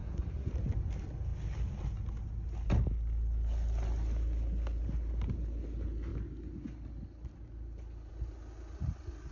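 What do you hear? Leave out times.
Car driving: a steady low road rumble and wind noise inside the cabin, with a couple of sharp knocks.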